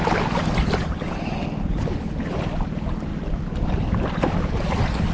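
Wind buffeting the microphone over a steady wash of surf, with a few faint clicks.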